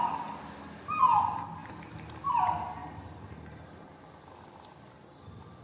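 A baby macaque crying three times, a little over a second apart: short calls that each start high and fall in pitch. The cries come as it reaches, open-mouthed, for a milk bottle, wanting to be fed.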